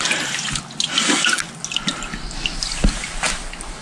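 Water dripping and trickling into a sharpening water tank, with a few scattered sharp clicks and one dull knock about three seconds in.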